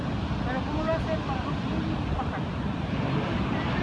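Steady low rumble of wind buffeting the microphone on an open clifftop, with faint distant voices in the first half.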